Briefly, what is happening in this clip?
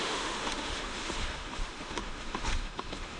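Wind rushing over the microphone together with the rumble and rattle of a mountain bike rolling down a dirt trail, with scattered clicks and knocks.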